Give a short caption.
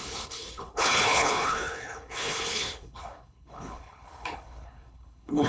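A man breathing hard from exertion during a lifting set.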